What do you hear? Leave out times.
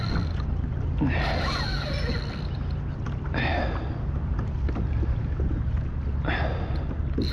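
Spinning reel and line working against a big hooked snook from a kayak.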